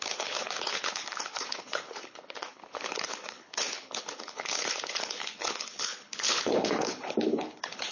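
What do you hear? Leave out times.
Crinkling of a Cadbury Shots wrapper, a foil-lined plastic packet, as hands handle it and tear it open.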